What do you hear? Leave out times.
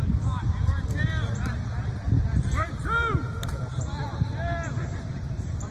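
Scattered shouts and calls of players and sideline spectators at a youth lacrosse game, heard at a distance, with a few sharp clacks from lacrosse sticks.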